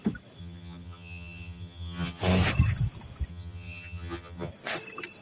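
Night insects, crickets, chirring in a steady high drone, with scattered small knocks of handling in a wooden outrigger boat and one louder, brief noise about two seconds in.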